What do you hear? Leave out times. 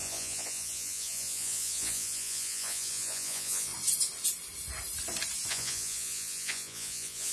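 Washing machine parts being handled during disassembly.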